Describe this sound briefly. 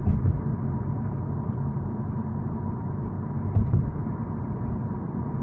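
Steady low rumble of a car driving, heard from inside the cabin.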